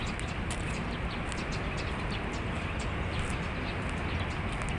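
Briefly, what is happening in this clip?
Steady outdoor background noise with scattered short, high bird chirps from roadside trees.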